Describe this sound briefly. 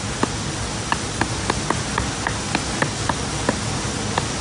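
Knife cutting wood into small pieces.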